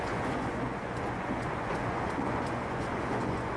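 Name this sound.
background noise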